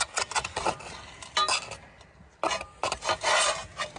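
A metal utensil scraping and tapping inside a hobo pie maker as it pries at a stuck sandwich. A quick run of short scrapes and taps is followed by a few more, then a longer rasping scrape about three seconds in.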